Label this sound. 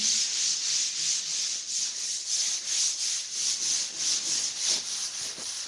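sanding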